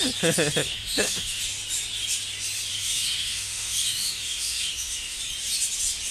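Many budgerigars chattering and chirping together in a breeding aviary: a steady, busy twitter of many small calls.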